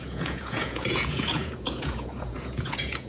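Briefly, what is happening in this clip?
A person eating: a fork tapping and scraping against a plate in irregular clicks, with chewing in between.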